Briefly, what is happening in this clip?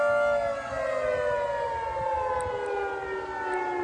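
Fire station siren sounding: a loud steady wail that winds down in pitch, rises back up, holds steady again.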